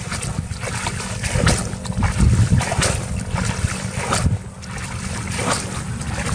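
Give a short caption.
Muddy water splashing and pouring as a plastic basin scoops it up and throws it out of a shallow ditch. The ditch is being bailed dry to catch fish.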